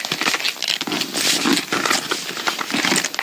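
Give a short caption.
Rustling and light clicks of handling as a Louis Vuitton coated-canvas Zippy wallet is pulled out of a handbag and turned over in the hand.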